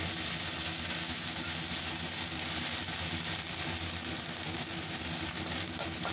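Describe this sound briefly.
Chopped ginger sizzling in hot mustard oil in a metal kadai, with bay leaves, dried chillies and cumin, stirred with a flat metal spatula. A steady frying hiss with a few light spatula taps against the pan.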